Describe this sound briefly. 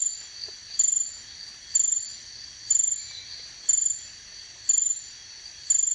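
Night insect chorus: a steady high trill of crickets.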